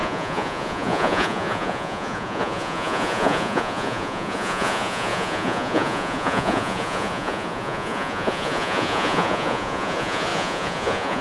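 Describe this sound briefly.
A motorboat running through choppy water: water splashing and churning in its wake, with wind buffeting the microphone. No steady engine note stands out.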